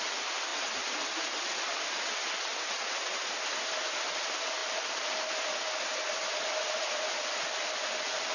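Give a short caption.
Steady rushing water noise of a swimming pool in use, with a constant hum running underneath.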